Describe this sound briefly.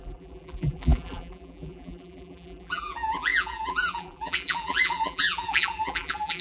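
Squeaky dog toy squeaked over and over in quick succession, each squeak a short rising note.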